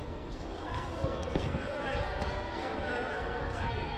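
Indistinct voices of people in a sports hall, with a few dull thumps around the middle.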